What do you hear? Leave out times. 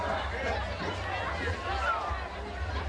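Football spectators' crowd chatter: several people talking and calling out at once, over a steady low rumble.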